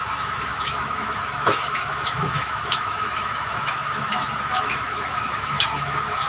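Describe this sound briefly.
Eating sounds: scattered soft clicks and smacks of chewing and of fingers tearing crisp fried chicken, over a steady faint tone.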